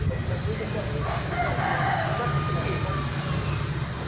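A faint, drawn-out rooster crow beginning about a second in, over a steady low rumble.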